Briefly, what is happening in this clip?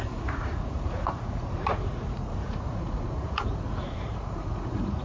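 A series of sharp clicks and taps.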